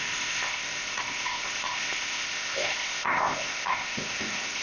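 Ground beef sizzling in a frying pan while a wooden spatula scrapes sauce from a metal bowl and stirs it through the meat. Light clicks of the spatula come early, and two sharp, louder knocks against the metal cookware come a little past halfway.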